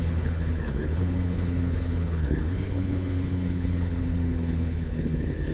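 Honda CBR600 inline-four engine running at steady low revs as the motorcycle is ridden slowly, its pitch holding level.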